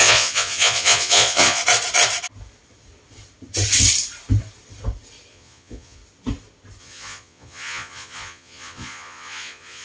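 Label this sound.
hob scraper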